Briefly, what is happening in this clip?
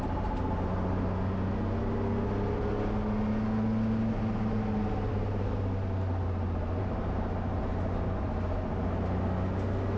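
BMW E30's engine under hard track driving, heard from inside the cabin, its revs repeatedly climbing and dropping back as the car accelerates and shifts gears.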